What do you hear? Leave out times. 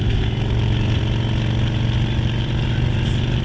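Motorcycle engine running steadily during a ride, its pitch holding nearly constant, over a continuous rush of noise.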